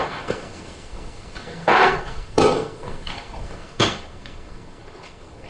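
A few short knocks and scuffs of a wooden chair and dishes at a kitchen table as someone sits down and handles a plate. The loudest is a sharp knock about two and a half seconds in.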